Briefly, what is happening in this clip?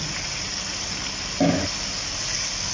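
Marinated mutton frying in hot ghee in a wok: a steady sizzle as the meat is scraped in from a bowl and stirred.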